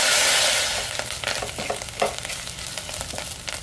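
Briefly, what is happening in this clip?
Grated onion hitting hot vegetable oil in a pot.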